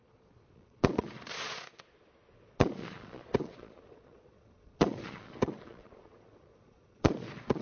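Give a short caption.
A multi-shot consumer fireworks cake (battery) firing shot after shot.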